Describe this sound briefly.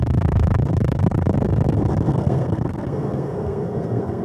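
Chevrolet Camaro SS 1LE's 6.2-litre LT1 V8, heard from inside the cabin, pulling at around 3,500–4,000 rpm on part throttle through a series of corners.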